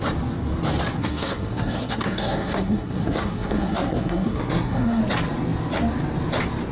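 Desktop printer printing a page: a steady mechanical whir with sharp clicks about every half second to second.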